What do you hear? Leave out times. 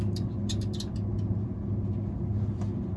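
Light clicks and taps of multimeter test probes against the compressor's electrical terminals while the windings are ohmed out, part of checking a compressor that tripped on thermal overload. They come in scattered bunches over a steady low mechanical hum.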